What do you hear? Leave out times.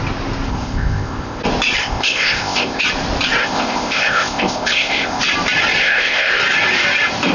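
Metal spatula clanking and scraping rapidly against a wok while stir-frying flat rice noodles over a gas burner, with the hiss of food frying.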